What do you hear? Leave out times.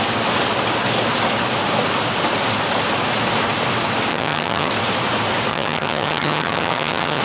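Heavy rain pouring steadily onto broad leaves, plant pots and a puddled concrete path: an even hiss of rain with a couple of single louder drops.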